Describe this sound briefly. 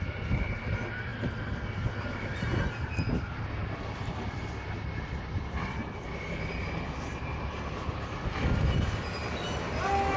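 Heavy tractor truck running slowly as it hauls a loaded multi-axle lowboy trailer, a low steady rumble.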